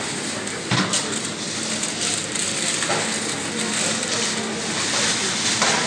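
Steady hiss of supermarket background noise with a faint low hum and a couple of soft knocks, about one second and three seconds in.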